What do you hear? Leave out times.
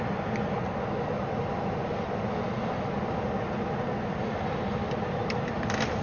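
Military helicopter on the ground with its engine running and rotor turning, a steady, even drone.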